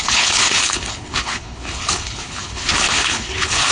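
Silk cotton saree fabric rustling as it is handled and folded, in irregular bursts, louder about half a second in and again near the end.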